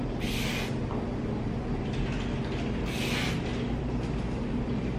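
Hand spray bottle misting scalp protector onto hair in two short hissing sprays, about half a second in and about three seconds in, with a third starting at the very end. A steady low hum runs underneath.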